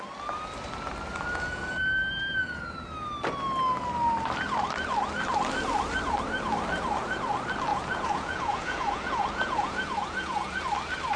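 Police car siren: one long wail that rises and then falls slowly, then switches about four and a half seconds in to a fast yelp sweeping up and down about three times a second, over a steady low rumble.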